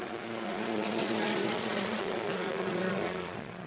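Race car engines running on the circuit, growing louder about a second in and slowly fading.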